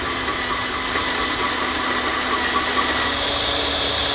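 Cordless drill running steadily with a hissing whir, its bit boring a hole through sheet metal to mount a winch remote's input jack.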